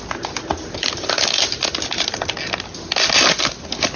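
Cellophane wrapper of a Prizm baseball cello pack crinkling as gloved hands handle it, in two short bursts: about a second in and again about three seconds in.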